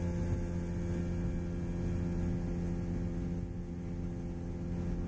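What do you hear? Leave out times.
A 50 hp outboard motor running steadily at cruising speed, pushing a boat across open water, its pitch holding even throughout.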